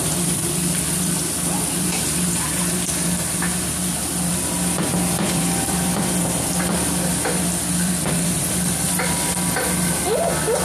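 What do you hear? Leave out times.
Omena, small dried silver fish, sizzling steadily in hot oil in a frying pan while a silicone spatula stirs them. The spatula scrapes and taps against the pan.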